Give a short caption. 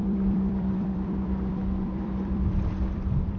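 Wind buffeting the microphone over a steady low hum, with a few faint irregular knocks.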